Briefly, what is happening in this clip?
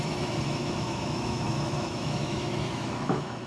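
Workshop machine tools running while a Delrin part is machined: a steady mechanical running sound with a few high gliding squeaks.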